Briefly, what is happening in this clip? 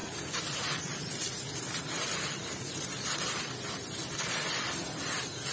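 Molded sand-and-gravel cement shapes crumbling under the fingers: repeated gritty crunches and the hiss of loose grit and sand pouring out of the hands, over a steady low hum.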